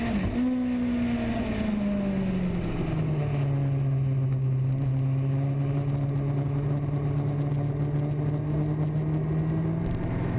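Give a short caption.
Yamaha R1 sport bike's inline-four engine under way on track, with wind noise, heard from the bike.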